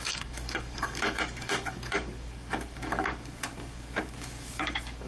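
Irregular small clicks and taps of a hand screwdriver working screws at a CPU socket's mounting holes on a motherboard, over a steady low hum.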